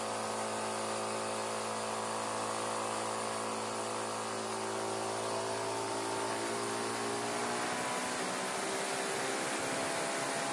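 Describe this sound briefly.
Single-cylinder Briggs & Stratton lawnmower engine, running on oxygen and fuel with no throttle or choke butterfly, holding a steady, very high speed under a loud hiss.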